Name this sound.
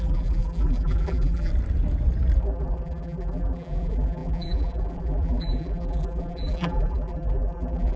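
microwave oven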